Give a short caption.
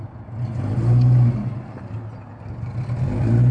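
Vintage car engine accelerating away, its pitch rising and falling in three long swells of revving.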